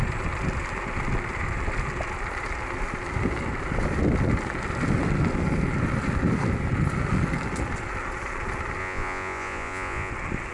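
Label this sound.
bicycle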